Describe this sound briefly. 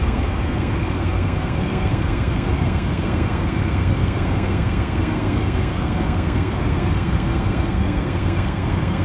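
Cabin noise of a Rolls-Royce-powered Boeing 747-400 just after landing.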